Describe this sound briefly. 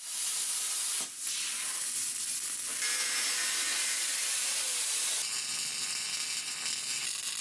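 Angle grinder with a disc cutting into steel bar stock.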